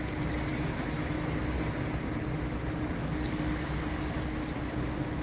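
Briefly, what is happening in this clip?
Steady low outdoor rumble of city traffic by a flooded riverbank.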